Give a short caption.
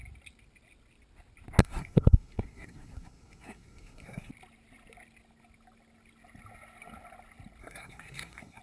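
Pool water sloshing and splashing at a camera half underwater as a dog swims close by, with a few sharp knocks against the camera.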